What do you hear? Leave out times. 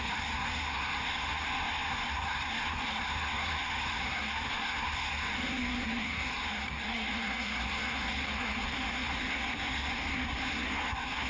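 Sport motorcycle riding at road speed: the engine holds a steady note under heavy wind rush on the microphone.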